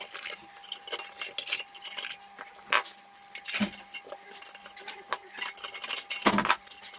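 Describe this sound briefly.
Scattered faint clicks and scrapes of needle-nose pliers gripping and working a terminal pin out of an electric heater's connector, over a faint steady hum.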